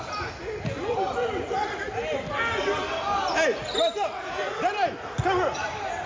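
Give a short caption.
Basketball being dribbled on a hardwood gym floor, with repeated low thuds, under a continuous mix of shouts and chatter from players and spectators in a large gym.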